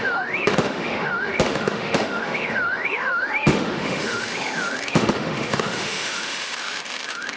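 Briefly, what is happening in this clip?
Aerial fireworks bursting in rapid succession: a near-continuous run of bangs and crackling. Behind them a high tone sweeps up and down over and over.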